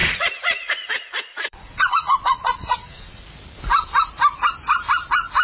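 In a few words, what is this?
animal call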